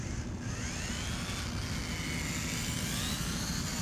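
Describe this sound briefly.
RC rock crawler's Castle 2850kv brushless motor on a Mamba X ESC, whining as the car drives, its pitch rising and falling several times as the throttle is worked.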